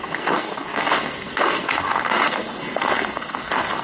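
Footsteps crunching on gravel, irregular and uneven.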